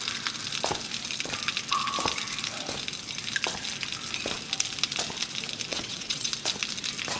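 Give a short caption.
Water dripping in a cave: irregular plinks and ticks, some with a brief pitched ping, over a faint hiss.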